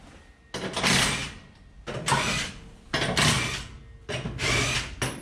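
Cordless drill with a socket running lug nuts off a dirt late model race car wheel, in about five short bursts starting about half a second in.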